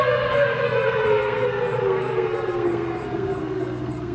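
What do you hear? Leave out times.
Federal Signal civil defense sirens, dominantly the downtown Model 5 and a Thunderbolt, sounding together on two slightly different steady tones.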